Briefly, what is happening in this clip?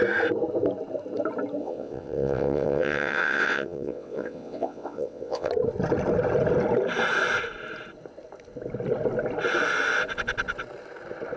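A scuba diver breathing through a regulator underwater.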